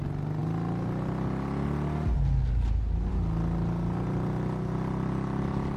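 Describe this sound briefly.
Yamaha motorcycle engine revving as it accelerates away.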